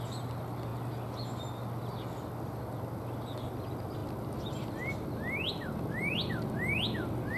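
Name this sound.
bird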